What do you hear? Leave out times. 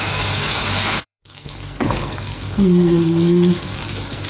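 Butter sizzling as it fries in a hot wok, stirred with a wooden spatula that scrapes and taps the pan now and then.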